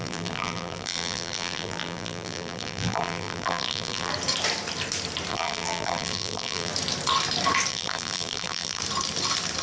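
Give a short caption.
Hot oil sizzling in a non-stick kadai as dried red chillies and urad dal fry for a tempering, with a spatula stirring and scraping through them, giving frequent short clicks against the pan.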